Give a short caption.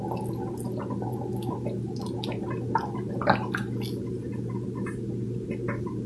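Pot of beef soup simmering on a gas stove: faint bubbling with small scattered pops over a steady low hum.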